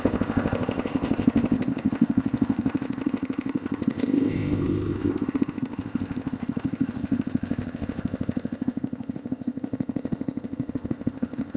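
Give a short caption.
1980 Honda XR500R's air-cooled single-cylinder four-stroke engine running steadily.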